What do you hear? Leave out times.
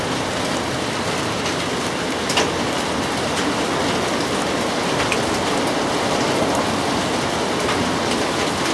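Steady rain falling, with a scattering of single louder drop ticks.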